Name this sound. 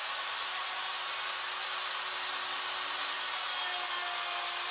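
router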